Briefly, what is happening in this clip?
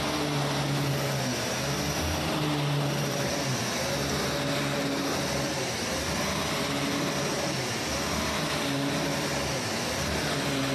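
Vax Commercial VCU-03C upright vacuum cleaner running while pushed back and forth over carpet.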